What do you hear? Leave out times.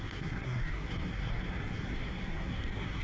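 Street traffic with wind noise on the microphone of a camera carried on a run.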